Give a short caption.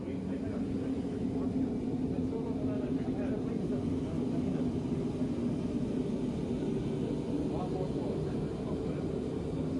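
Steady low drone of workshop machinery running continuously, with faint voices in the background.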